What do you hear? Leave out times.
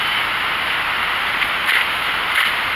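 Dry leaves and sticks crackling as a compost pile of dead leaves and branches is handled, with about six short sharp cracks spread through, over a steady hiss.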